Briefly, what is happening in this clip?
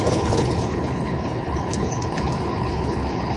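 Steady motor-vehicle engine and road noise, a constant low rumble without separate passes or knocks.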